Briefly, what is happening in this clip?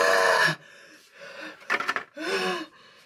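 Loud wordless cries from a young man: three rising-and-falling yells.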